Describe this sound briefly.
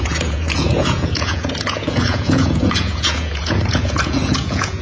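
A bully-breed dog chewing noisily with its mouth open and smacking its lips.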